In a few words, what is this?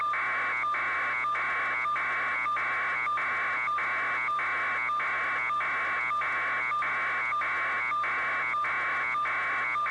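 buzz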